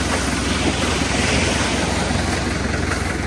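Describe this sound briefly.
Diesel engine of a front-loader tractor running steadily, mixed with the wash of surf on the shore.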